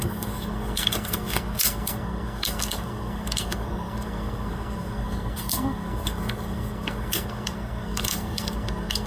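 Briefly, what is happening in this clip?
Irregular sharp clicks and crinkles from gloved hands handling a foil sample pouch and a plastic syringe, scattered throughout and sometimes in quick clusters, over a steady low hum.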